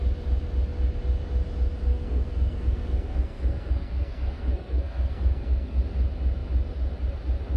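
Deep, steady rumble of a Freshwater class ferry's engines heard from inside the passenger cabin, with an uneven throb in the bass. A faint steady hum sits over it and fades out about halfway through.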